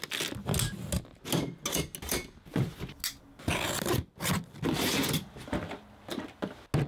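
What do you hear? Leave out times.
A cardboard shipping box and its packaging being opened and handled: a quick, irregular run of scrapes, taps and thuds.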